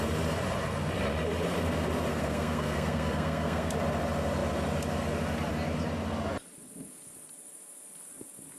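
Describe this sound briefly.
Off-road trial 4x4 special's engine revving hard under load as it climbs a steep dirt slope.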